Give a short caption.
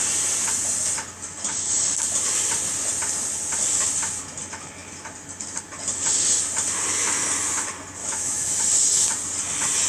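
Battery-operated lucky cat (maneki-neko) waving its paw: the small mechanism inside ticks faintly and steadily with each swing. Irregular soft hissing swells come and go over the ticking.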